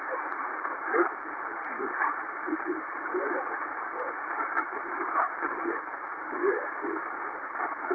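XHDATA D-808 shortwave receiver's speaker playing a weak single-sideband voice transmission on 6676 kHz, the Australian Volmet aviation weather broadcast, half buried in steady hiss. The sound is thin and narrow, cut off below and above the voice range.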